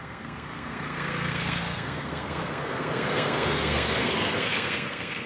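A motor vehicle passing by, its engine and tyre noise swelling to a peak about three and a half seconds in and then fading.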